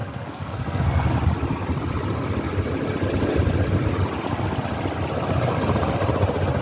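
USHA Excella 1200 mm ceiling fan with a 14-pole motor running at full speed with its blades fitted, heard as a steady rushing of air close to the microphone. The sound cuts out for an instant just after the start.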